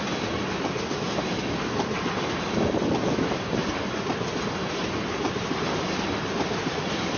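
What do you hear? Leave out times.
Loaded ethanol tank cars of a freight train rolling past: a steady rumble and rush of steel wheels on rail, with a few louder irregular knocks.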